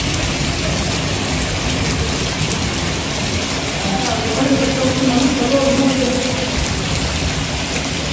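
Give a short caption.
Heavy rain pouring down on a concrete yard and roofs.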